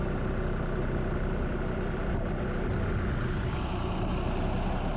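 The 2.5-litre three-cylinder diesel engine of a 1960 Massey Ferguson 35 tractor running steadily, heard close up.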